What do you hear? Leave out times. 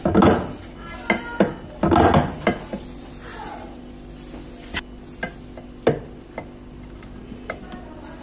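Kitchen knife clinking and scraping against a glass serving dish while cutting through a layered tiramisu cake.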